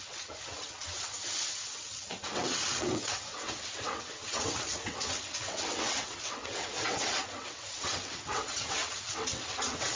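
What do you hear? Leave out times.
Two excited dogs, a Labradoodle and a Golden Retriever, whimpering and panting while a collar and lead are put on them, with many small clicks and rustles from the collar, tag and lead.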